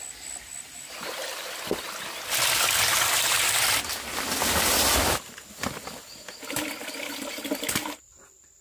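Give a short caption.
Countryside ambience: insects chirring in steady high tones, broken by bursts of rustling from plants being handled and a few sharp clicks.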